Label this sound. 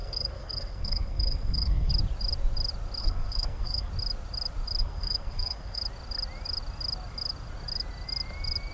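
cricket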